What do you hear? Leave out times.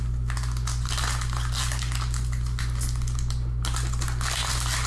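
Shiny foil trading-card pack being torn open and unwrapped by hand.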